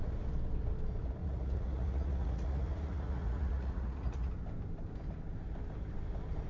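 Camper van's engine and tyre noise heard from inside the cab while driving, a steady low rumble, with a couple of faint ticks or rattles.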